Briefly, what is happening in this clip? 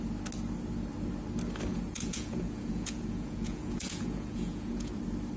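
Computer mouse buttons clicking a handful of times, several of them in quick pairs, over a steady low hum.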